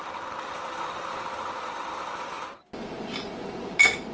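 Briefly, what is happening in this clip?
Milling machine spindle running steadily with an end mill taking a light cut along the teeth of a homemade steel thread tap.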